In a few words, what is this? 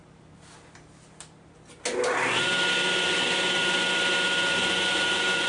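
table saw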